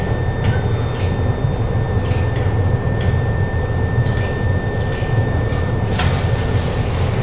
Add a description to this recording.
another recording inside of the steel factory - here: the pour off of the melted steel, soundmap nrw/ sound in public spaces - in & outdoor nearfield recordings